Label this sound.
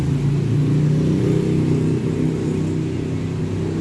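hum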